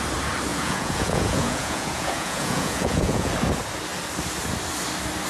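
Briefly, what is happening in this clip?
High-pressure water jet from a car-wash spray wand hissing steadily as it rinses thick foam off a car's body and wheels.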